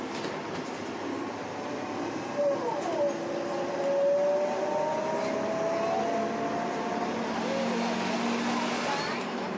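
City bus heard from inside, driving along with steady road and engine noise. About three and a half seconds in, a drivetrain whine rises slowly in pitch as the bus gathers speed.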